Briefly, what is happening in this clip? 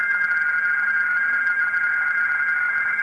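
Radio teletype (RTTY)-style data signal from a ham receiver's speaker: steady shifting tones, two to three close pitches.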